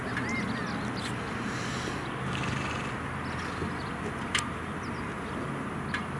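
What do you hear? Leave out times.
Birds calling outdoors.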